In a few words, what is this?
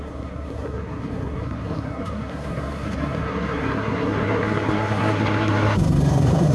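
truck engine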